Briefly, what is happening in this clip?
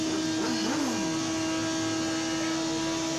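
Sport motorcycle engines revving: one is held at high revs in a steady tone that creeps slightly higher.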